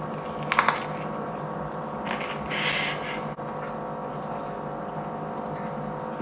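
Drinking water from a clear plastic bottle: a couple of sharp clicks about a second in, then a longer hiss of noise around the middle as the bottle is tipped.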